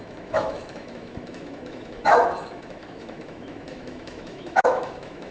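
Eight-month-old pit bull barking three times, short single barks about two seconds apart, the middle one loudest.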